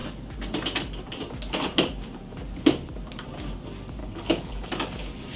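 Makeup compacts, tubes and brushes clicking and clattering on a tabletop as hands grope through them: irregular small knocks, with a sharper one about two and a half seconds in.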